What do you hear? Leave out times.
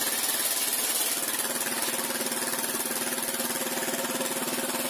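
A small engine-driven sawmill running steadily while its saw rips a squared timber beam that is pushed through by hand. The engine's steady hum carries a knocking beat, and a hiss rides over it.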